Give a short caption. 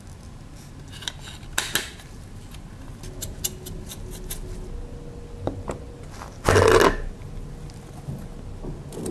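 Airbrush spraying paint onto a small model part.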